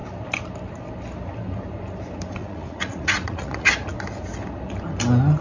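Eating sounds: a plastic fork clicking and scraping against a plastic takeout container, with chewing, over a steady low hum. A few sharp clicks come about three to three and a half seconds in, and a short low vocal sound follows near the end.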